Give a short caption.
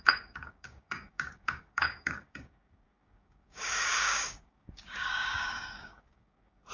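A stone pestle pounding naphthalene mothballs in a stone mortar.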